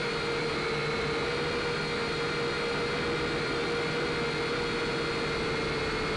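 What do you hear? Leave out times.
Syma X5C-1 quadcopter's motors and propellers whining loudly and close, as heard by its onboard camera.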